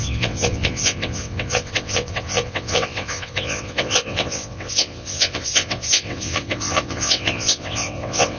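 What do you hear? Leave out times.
Ratchet wrench clicking in quick runs as a torque mount bolt is turned, with scattered metal clinks from the tool.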